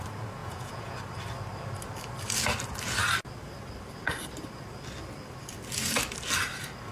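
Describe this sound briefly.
Knife slicing a seared ribeye steak on a wooden cutting board.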